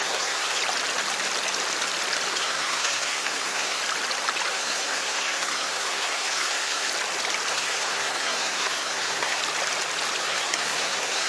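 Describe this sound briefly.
Shallow stream flowing steadily over stones, a constant hiss of running water with small scattered splashes.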